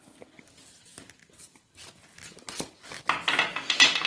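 Tarot cards being gathered from a glass tabletop, with light taps and slides of the cards, then a louder rustling from about three seconds in as the deck is worked in the hands.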